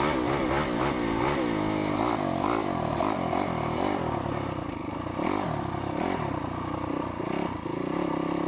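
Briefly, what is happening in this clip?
Honda CRF250X dirt bike's 250 cc four-stroke single-cylinder engine being ridden, revving up and down as it accelerates and shifts.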